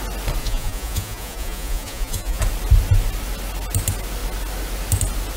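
A few faint, scattered computer mouse clicks over quiet room tone, with a soft low thump about two and a half seconds in.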